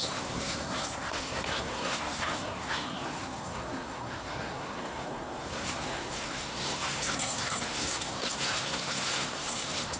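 A pit bull and a husky playing rough: scuffling and rustling through grass and leafy plants, with short dog vocal sounds. The scuffling gets busier near the end.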